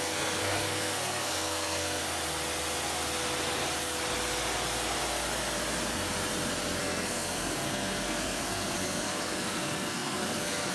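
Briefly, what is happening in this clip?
Karcher electric pressure washer jetting water onto a sandstone patio slab.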